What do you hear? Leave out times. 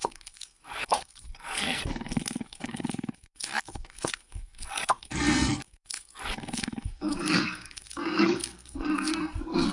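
About a dozen short monster growls and roars in quick succession, voicing a toy kaiju, with a few sharp clicks among them.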